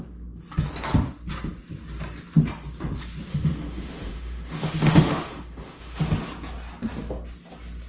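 Cardboard box being opened by hand: flaps and inner cardboard packing rubbing, scraping and knocking in irregular rustles. The loudest is a half-second scrape about four and a half seconds in.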